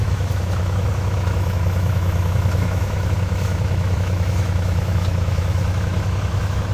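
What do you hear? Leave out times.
Toyota Land Cruiser 80 Series engine running steadily at low revs as the 4x4 crawls through deep mud on a rutted track.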